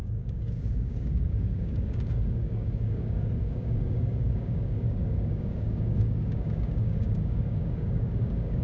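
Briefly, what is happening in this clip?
Steady low rumble of a moving car heard from inside its cabin: tyre and engine noise while driving along a highway.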